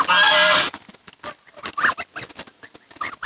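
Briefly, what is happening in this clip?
Young domestic geese, about a month and a half old, honking while they graze.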